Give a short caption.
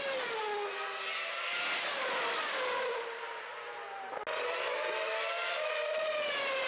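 2012 Formula One cars' 2.4-litre V8 engines going past at high revs, one pass after another: the pitch falls as a car slows for the corner and climbs again as it accelerates away. The sound shifts abruptly several times where shots are spliced together.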